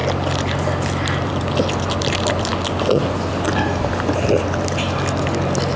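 Small dog chewing raw dog food from a bowl: irregular soft crunching and clicking, with two louder knocks about two and a half and four seconds in.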